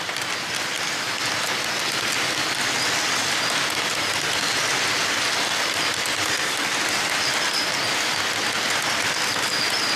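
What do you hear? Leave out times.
HO-scale model freight cars rolling past on track: a steady rolling rattle of the wheels on the rails, dotted with many small clicks.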